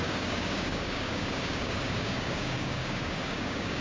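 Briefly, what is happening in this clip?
Steady rushing and churning of a ferry's propeller wake behind the stern, over a low, steady engine hum, with wind buffeting the microphone.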